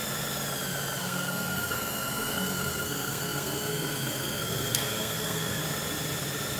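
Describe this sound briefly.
LEGO Power Functions electric motors and their gear trains whining as they drive the model's scissor bridge up and open.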